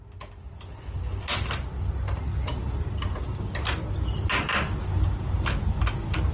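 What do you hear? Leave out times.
Scattered clicks and metallic knocks of parts and tools being handled at a miter saw's blade arbor.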